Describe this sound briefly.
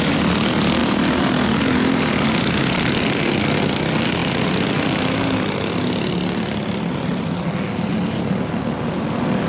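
A pack of yard karts with Predator 212 single-cylinder four-stroke engines racing, several engines buzzing together at high revs.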